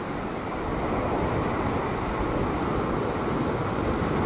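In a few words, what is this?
ocean waves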